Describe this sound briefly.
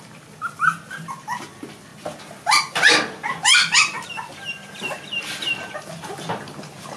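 Puppies whimpering and squealing in short high-pitched calls.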